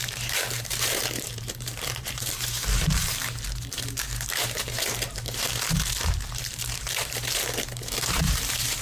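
Foil trading-card packs being crinkled and torn open by hand, a dense run of short crackles, with a few dull thumps against the table over a low steady hum.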